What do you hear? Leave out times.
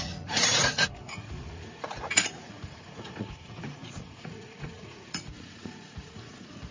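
Vegetable stew simmering in a nonstick pan while a ladle stirs through it.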